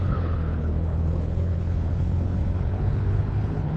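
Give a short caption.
A VT250 rental kart's engine heard onboard at racing speed. The revs climb along each straight and drop back into each corner, again and again, and the tyres squeal briefly through several of the corners.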